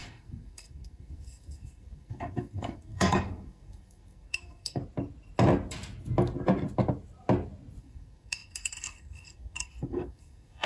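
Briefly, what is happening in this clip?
Bare copper wire coil being handled and bent: scattered metallic clicks and rattles as the springy turns knock together and against a short copper tube.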